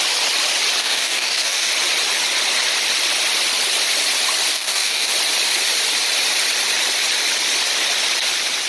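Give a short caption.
Waterfall pouring down a rock face into a pool, a steady rushing of water with no break.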